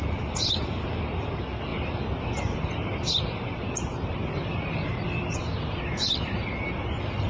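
Sparrow chirping: three short high chirps a few seconds apart, with fainter ones between, over a faint steady outdoor hiss.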